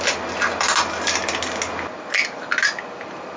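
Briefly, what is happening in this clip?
Eggs being tapped and cracked open against a glass mixing bowl.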